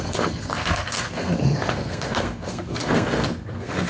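Rustling and small clicks of things being handled and moved about at close range, in quick irregular bursts, with one short spoken word.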